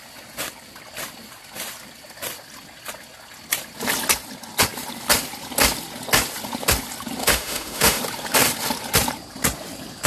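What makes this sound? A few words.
knocking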